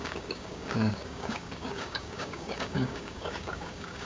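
Close-miked mouth chewing a bite of boiled bamboo shoot: a stream of small wet clicks, with two brief low hums about one and three seconds in.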